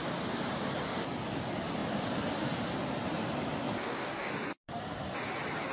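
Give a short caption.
Muddy floodwater rushing past in a fast torrent: a loud, steady wash of noise.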